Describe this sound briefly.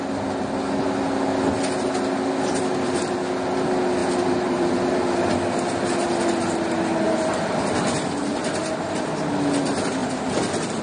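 Volvo Olympian double-decker bus with a Cummins L10 engine and ZF automatic gearbox, heard from inside while driving.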